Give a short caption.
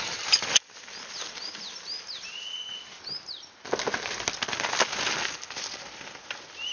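Downhill mountain bikes passing on a dirt forest trail: tyres crunching and skidding over dirt and roots, with the bikes' chains and frames clattering in quick sharp rattles.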